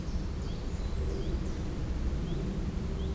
World Listening Day - Woodland Ambience with birdsong, wind rustling in trees, jet passing overhead.
18 July 2010, 17:01